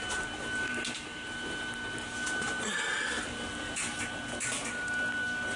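Steady electrical hum and whine of shop equipment running in a garage, with a short hissing burst about two and a half seconds in and a couple of sharp clicks.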